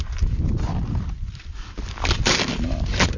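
A paper target sticker is peeled and torn off a cardboard target backer, with a couple of short, rough tearing rasps in the second half, over a steady low rumble.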